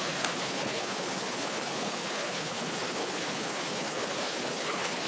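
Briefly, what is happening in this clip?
Niagara River rapids rushing, a steady, unbroken wash of white water.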